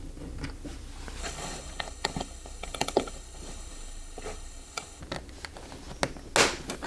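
Plastic LEGO pieces clicking as they are handled and pressed together onto a plate: a scattering of light clicks, with one sharp, louder snap near the end.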